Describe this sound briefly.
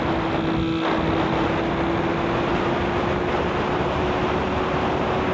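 Light aircraft's engine and propeller running at a steady cruise note in flight.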